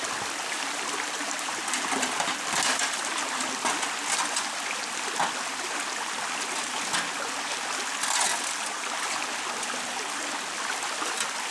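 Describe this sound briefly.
Creek water running steadily, with splashing and dripping as sluice matting is rinsed out in a plastic gold pan of water. Scattered sharp knocks and splashes come through.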